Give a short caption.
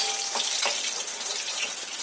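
Boiled eggs sizzling in hot oil in a kadai, with a spatula scraping and clicking against the pan as the eggs are lifted out. A few sharp knocks.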